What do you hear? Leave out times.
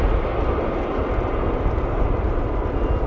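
Boeing 777 freighter's twin GE90 turbofan engines running as the jet rolls down the runway in a rejected takeoff test: a steady rumble with a whining fan tone that slowly falls in pitch.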